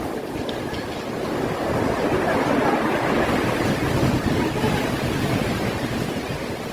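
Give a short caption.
Sea surf washing in along the shore, an even rushing noise that swells and eases as the waves come and go.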